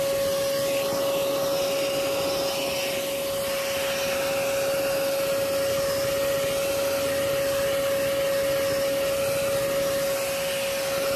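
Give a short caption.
Hoover Commercial PortaPower canister vacuum running steadily, a loud rush of air with a constant motor whine.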